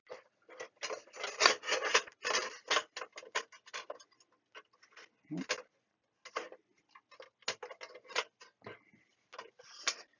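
Metal chassis and cover plates of a Fluke 8810A bench multimeter being handled and slid about on a workbench: a quick, irregular run of clicks, knocks and scrapes, thinning out after about three seconds.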